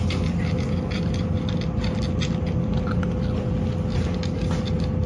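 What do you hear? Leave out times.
A cat crunching dry kibble from a ceramic dish: a quick, irregular run of small crisp crunches and clicks, over a steady low hum.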